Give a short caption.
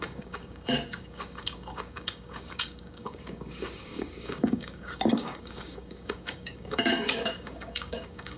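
Close-up chewing of mouthfuls of soy-sauce egg rice and Vienna sausage.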